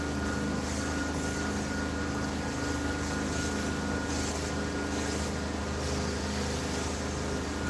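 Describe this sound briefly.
Carpet-cleaning extraction machine running steadily: a constant engine-like drone with a faint high whine.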